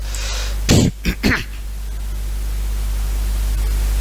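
A man clears his throat in two short bursts about a second in, after a soft breath, over a steady low hum.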